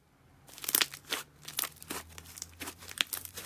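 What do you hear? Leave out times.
Hands stretching, folding and pinching a thick, creamy pink clay slime, giving irregular sticky pops, crackles and tearing sounds in clusters with short pauses between.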